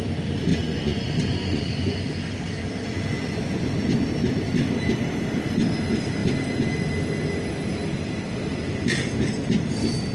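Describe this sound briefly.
Indian Railways passenger coaches of a departing express rolling past, with a steady rumble and repeated knocks as the wheels clatter over rail joints. Thin wheel squeal comes through at times.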